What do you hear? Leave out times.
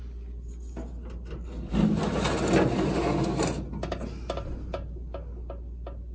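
Vintage Coroaire WM-90 furnace running with a steady low hum.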